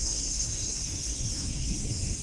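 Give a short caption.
Steady high-pitched chorus of insects, with a low rumble beneath it.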